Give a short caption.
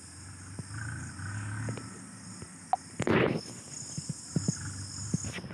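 A steady high chorus of insects shrilling.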